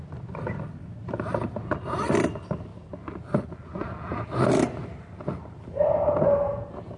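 A cloth rubbing and scrubbing over a hard plastic toy car, in scattered rustling strokes with a few knocks of plastic, the loudest about two-thirds of the way through. Near the end comes a brief steady tone.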